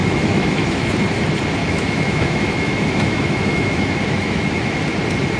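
Steady cabin noise of a Boeing 777-300 on approach, heard from inside by a window seat: the jet engines and rushing airflow make a deep, even noise, with a thin steady high whine over it.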